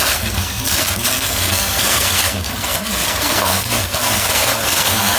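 Plastic air-cushion packing crinkling and rustling as a pug walks and roots through it, in irregular crackles, over a steady low rumble. A single sharp snap right at the start.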